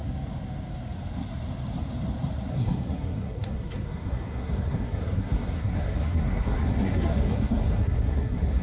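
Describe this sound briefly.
Tram running on street track.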